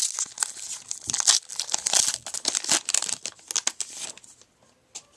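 Wrapper of a Topps Heritage baseball card pack being torn open and crinkled by hand: a dense run of crackling that dies away about four seconds in, leaving a few faint clicks.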